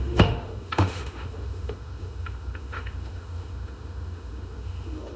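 Two sharp knocks about half a second in, then a few lighter clicks, over a low steady hum.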